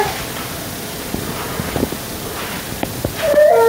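A small animal calling twice, high-pitched: a short call at the start and a longer call falling in pitch near the end, with a few light knocks in between.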